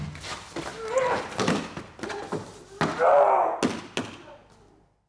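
Grappling on a foam mat: bodies thudding and scuffing against the mat in several sharp knocks, with strained grunts from the fighters, the loudest about three seconds in.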